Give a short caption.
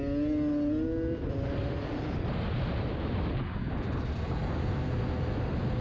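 Pit bike engine revving hard as it accelerates, its pitch climbing and dropping back at each gear change, in several runs with the throttle eased off between them.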